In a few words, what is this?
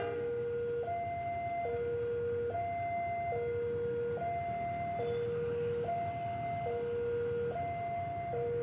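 level crossing alarm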